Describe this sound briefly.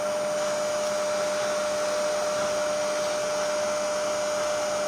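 Steady electrical hum with one constant tone and a light hiss, unchanging throughout: background noise in the recording.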